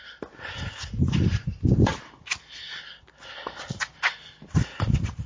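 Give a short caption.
A long tennis rally.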